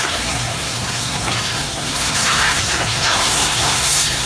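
A hot pan of fried tomato-paste base sizzling as water is poured in and stirred with a spatula, the stirring louder in the second half.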